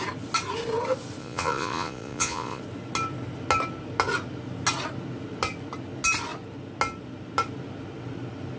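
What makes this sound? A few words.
spatula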